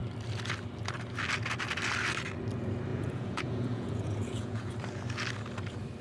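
Curly fries being eaten close to the microphone: rustling and crunching from the paper fry tray and from bites and chewing, in a few short spells with one sharp click about halfway.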